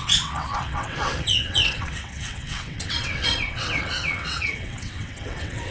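A bird calling: a few short, high chirps, then a quick run of falling notes about halfway through.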